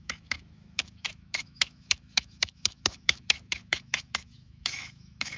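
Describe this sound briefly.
A small pointing trowel patting wet concrete around the base of a wooden post.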